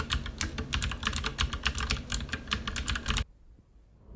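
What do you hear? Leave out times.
Bedding rustling as someone moves under a duvet.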